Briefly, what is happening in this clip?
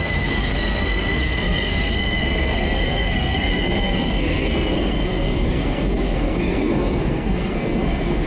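Stockholm metro train pulling out of the platform and accelerating away: a rumble of wheels on rail under a steady high whine.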